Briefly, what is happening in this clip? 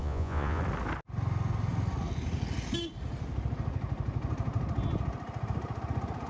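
Motorcycle on the move, its engine running under a steady rushing noise.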